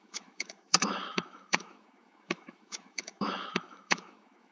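Computer keyboard keys and mouse buttons clicking as digits are entered: about a dozen irregular clicks, two louder clacks about one and three and a half seconds in.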